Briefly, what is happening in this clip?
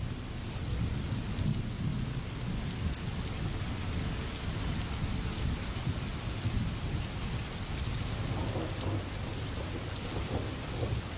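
Steady rain with a continuous low rumble of thunder: a thunderstorm ambience.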